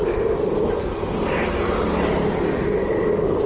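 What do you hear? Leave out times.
Steady rushing wind and tyre noise from riding a bicycle along a paved road, the wind buffeting the microphone.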